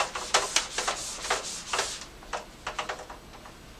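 Whiteboard eraser scrubbing back and forth across the board: a quick run of rubbing strokes that thins to a few single wipes after about two seconds.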